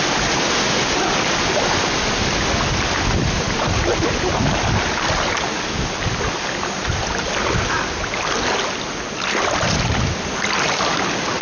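Shallow stream water splashing and sloshing as someone wades through it, over a steady rushing noise, with a few louder splashes near the end.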